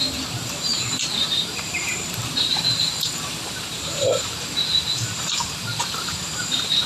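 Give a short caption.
Close-miked mukbang eating sounds: chewing, lip smacks and scattered sharp clicks while eating smashed fried pigeon and rice by hand. Short bird chirps come now and then in the background.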